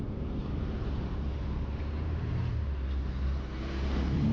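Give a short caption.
Outboard motors running at planing speed on two inflatable boats, with wind and water rushing past the hull.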